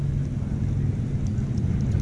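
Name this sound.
fish splashing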